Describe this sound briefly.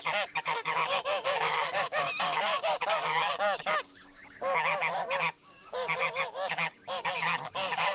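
A flock of geese honking almost without pause, many overlapping calls at once.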